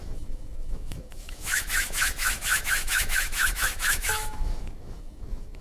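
Rapid back-and-forth rubbing, about five even strokes a second for roughly three seconds, then stopping.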